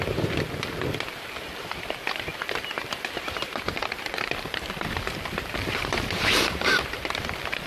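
Rain falling on a tarp overhead, heard as many irregular sharp ticks and taps over a faint hiss, mixed with the small crackle of a young kindling fire being fed thin sticks. About six and a half seconds in there is a brief, louder rustle.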